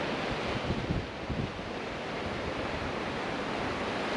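Surf breaking and washing up a sandy beach in a steady rush, with wind buffeting the microphone in low rumbles during the first second or two.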